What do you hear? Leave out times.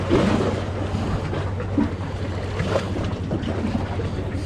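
Wind on the microphone and waves washing against jetty rocks, over a steady low engine-like drone, with a few light clicks from fishing tackle being handled.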